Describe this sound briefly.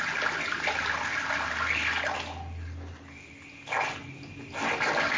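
Water pouring from the outlet of a JUNY 1/2-inch automatic float valve and splashing into a tank of water.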